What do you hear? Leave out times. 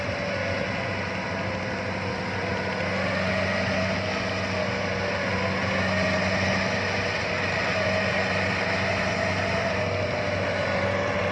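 Kubota DC-105X combine harvester's diesel engine running steadily as the machine drives through a flooded rice paddy. Over the engine hum there is a whine that slowly rises and falls in pitch.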